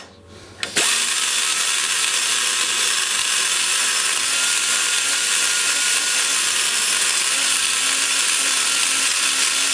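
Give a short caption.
Die grinder with a burr cutting the aluminum around the exhaust valve guide of a ProComp 190cc small-block Chevy cylinder head, rounding the guide boss into a bullet nose. The grinder gives a steady high whine with a hiss.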